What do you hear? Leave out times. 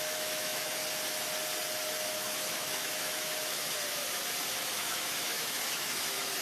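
Steady machinery noise from a box-palletizing line.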